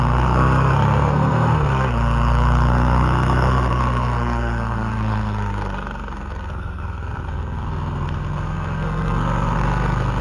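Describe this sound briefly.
KTM 990 SMT's V-twin engine running on the move, its pitch rising and falling as the rider accelerates and backs off.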